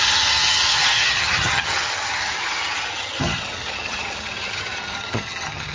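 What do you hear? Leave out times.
Corded circular saw cutting through a thick beam of freshly sawn, still-wet timber.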